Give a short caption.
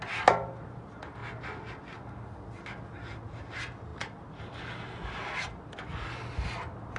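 A plastic gift card used as a squeegee, rubbed in repeated uneven strokes over a wet, soaped vinyl decal on a motorcycle fuel tank, pushing the water and bubbles out from under it so it sticks.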